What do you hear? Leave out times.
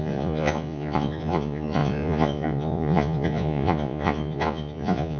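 Hand-cranked handle of a museum viewing exhibit being turned.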